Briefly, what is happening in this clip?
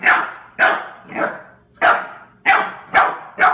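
Seven-week-old puppy barking repeatedly at a chew bone.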